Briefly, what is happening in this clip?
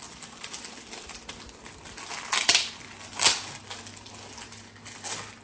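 Clear plastic bag crinkling and crackling as it is handled and opened by hand.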